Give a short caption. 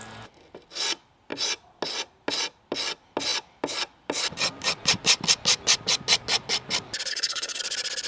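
Old finish being scraped off turned wooden chair spindles by hand.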